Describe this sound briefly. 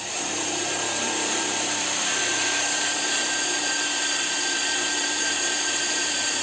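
Cordless drill boring into a steel-tube frame.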